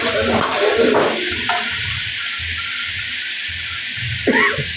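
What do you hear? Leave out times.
Paneer chilli sizzling in a steel wok over a high gas flame, a steady hiss, while a steel ladle stirs, scrapes and knocks against the wok and the food is tossed, giving sharp clanks scattered throughout.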